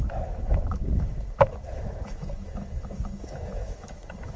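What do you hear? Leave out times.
Footsteps on snowy ground and the rustle and knocking of a player's gear and rifle-mounted camera while on the move, with wind on the microphone.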